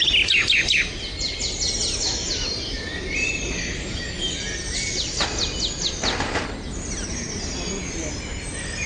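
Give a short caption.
A flock of budgerigars chattering and chirping, with three louder spells of rapid repeated chirps.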